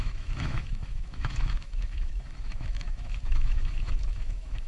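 Wind buffeting the microphone of a handlebar camera on a moving Brompton folding bicycle, a heavy low rumble, with the hiss of its tyres on wet tarmac.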